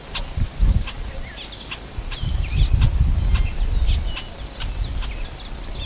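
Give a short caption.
Outdoor ambience: many short bird chirps over a steady high insect drone, with irregular low rumbling on the microphone.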